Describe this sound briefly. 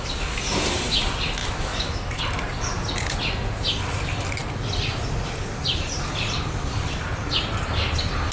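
Cats chewing and eating from a plate.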